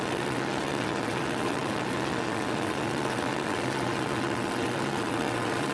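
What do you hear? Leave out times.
Unimog engine running steadily under way, heard from inside the cab.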